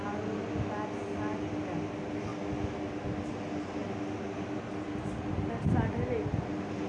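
A steady motor hum with a constant low tone runs under faint voices, with one brief thump a little past five and a half seconds in.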